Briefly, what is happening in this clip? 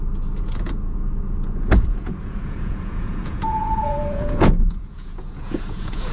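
Inside a 2021 Audi Q5's cabin.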